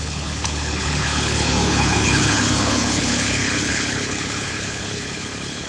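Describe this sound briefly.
A motor vehicle passing by.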